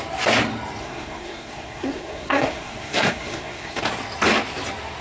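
A string of about six sharp, irregularly spaced knocks and slaps from a thin wooden rolling pin and a sheet of flatbread dough being rolled out and flipped on a round wooden board.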